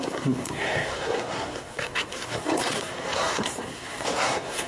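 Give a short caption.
Plastic sheeting rustling as a clay slab is unwrapped and laid on the table, with scattered light knocks and scrapes of handling.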